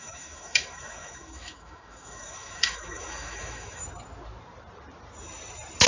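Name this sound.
crossbow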